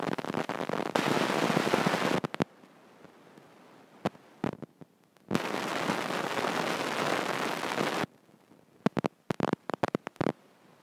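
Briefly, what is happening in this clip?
Crackling noise on the microphone, likely from handling.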